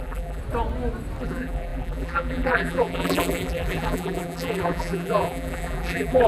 Walking through the site in protest, People and students occupied the Legislature
Binaural recordings
Taipei City, Taiwan, 20 March 2014, 22:44